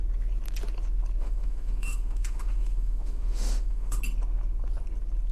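Close-up chewing of grilled shashlik meat with the mouth closed: a string of small wet mouth clicks and smacks, over a steady low electrical hum.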